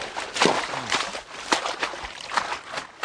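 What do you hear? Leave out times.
People wading through water hyacinth in a muddy canal: water sloshing and leaves rustling and crushing in long bursts as they push through the tangled plants, with quieter stretches between.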